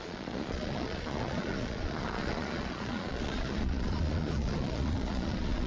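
Road traffic passing, with a deep low rumble from a heavy vehicle building up in the second half.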